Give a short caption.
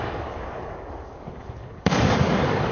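3-inch aerial firework shells bursting.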